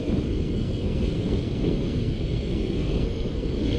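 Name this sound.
wind noise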